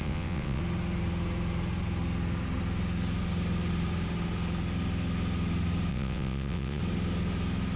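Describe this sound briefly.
Piston engine and propeller of a small high-wing light aircraft droning steadily in flight, heard from inside the cabin.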